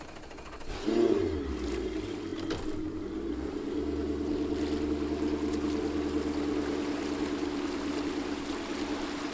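Bass boat's outboard motor picking up, with a brief rise in pitch about half a second in, then running steadily as the boat gets underway.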